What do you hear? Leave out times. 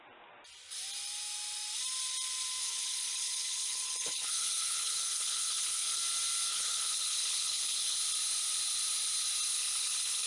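Electric drill whining as it bores into a small workpiece clamped in a vise.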